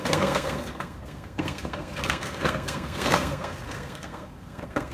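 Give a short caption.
Paper takeout bags rustling and crinkling while cardboard nugget boxes are pulled out and set down on a stack, in irregular bursts.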